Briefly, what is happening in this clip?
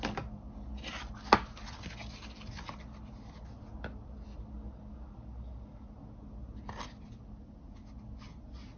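Handling noises of molded leather pieces and plastic molds on a cutting mat.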